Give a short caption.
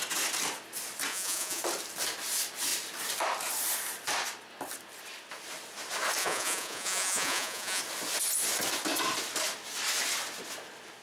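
Cardboard shipping boxes being unpacked by hand: flaps and packing pieces scraping and rustling, and smaller boxes knocking as they are lifted out and set down, at irregular intervals with quieter pauses.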